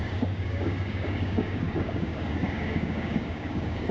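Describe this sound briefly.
Amtrak passenger train's stainless-steel coaches passing at speed, wheels clattering over the rails with many sharp clacks.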